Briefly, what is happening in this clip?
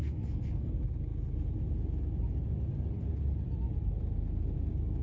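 Ford Mustang engine running at idle, a steady low rumble heard from inside the cabin.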